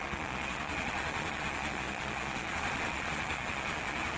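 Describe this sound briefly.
Diesel-powered mobile rice mill running steadily under load, a dense, unbroken mechanical din of engine and milling machinery as grain passes through.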